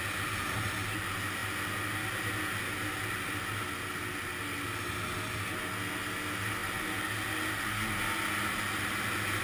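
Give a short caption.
Honda ATC250R three-wheeler's two-stroke single-cylinder engine running under way.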